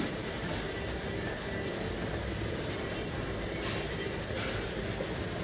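Treadmill in use: a steady rumble from the drive motor and the moving belt.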